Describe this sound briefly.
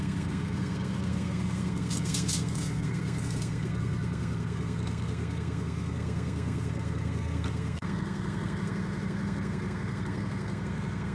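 Boom truck engine running steadily at idle.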